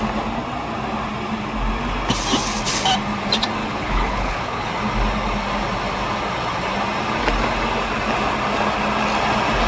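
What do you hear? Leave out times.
Low steady rumbling drone with irregular deep throbs, the tense background ambience of a film scene.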